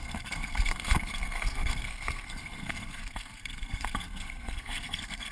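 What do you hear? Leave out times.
Mountain bike rolling fast down a rocky dirt singletrack: a steady rush of tyre and trail noise, broken by frequent sharp knocks and rattles as the bike hits rocks.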